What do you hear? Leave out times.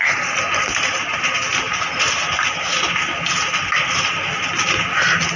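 Hands kneading a large mass of soft maida bhatura dough in a steel tray: quiet pressing and squishing with a few sharp knocks.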